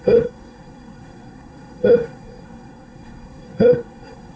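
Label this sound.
heart monitor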